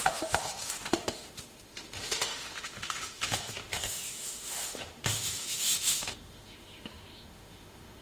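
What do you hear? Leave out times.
Kitchen utensils and dishes clinking and scraping for a long stretch, with many sharp knocks.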